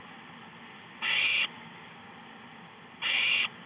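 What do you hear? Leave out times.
Barn owl nestling giving a series of harsh, hissing snore calls, the owlets' food-begging call.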